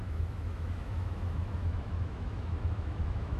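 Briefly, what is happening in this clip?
Steady low rumbling noise with a fainter even hiss above it.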